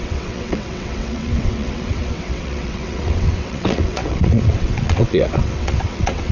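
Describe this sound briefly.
Hand screwdriver turning a screw into a plastic gel blaster's body, with handling rustle and scattered small plastic clicks and ticks.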